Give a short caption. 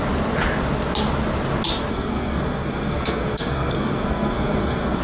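Eating at the table: metal utensils clicking against ceramic dishes, five short sharp clicks at irregular spacing.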